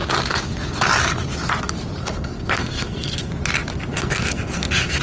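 Sheet of paper rustling and crinkling in the hands as a scalloped-edge ribbon is pulled through its punched slits, with irregular short scrapes and ticks.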